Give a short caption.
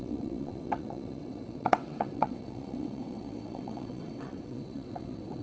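Steady low rumble of background noise, with a few sharp clicks.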